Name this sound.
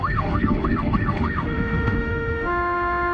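police siren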